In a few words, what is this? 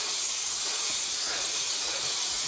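aerosol spray can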